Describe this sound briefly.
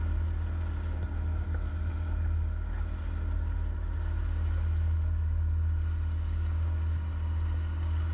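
Long-tail boat engine running steadily under way, a deep hum with a hiss of rushing water.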